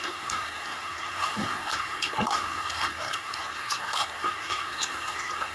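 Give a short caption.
Eating sounds close to the microphone: chewing and crunching on fried fish, with many short, irregular smacking clicks.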